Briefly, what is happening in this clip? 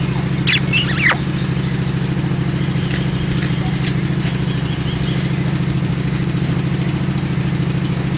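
A steady low mechanical hum runs throughout.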